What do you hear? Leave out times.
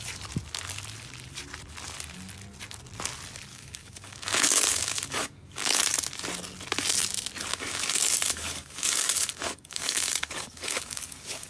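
Crunchy yellow glitter slime being stretched and squeezed by hand, crackling and crinkling.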